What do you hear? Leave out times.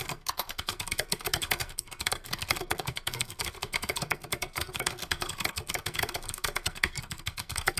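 Continuous fast typing on a Havit Magic Eagle HV-KB366L mechanical keyboard fitted with Outemu Blue clicky switches: a dense, steady stream of key clicks and keystrokes.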